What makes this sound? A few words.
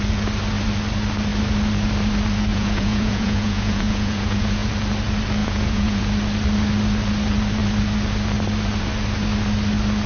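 soundtrack hiss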